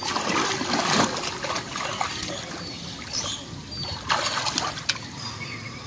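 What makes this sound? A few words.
water splashing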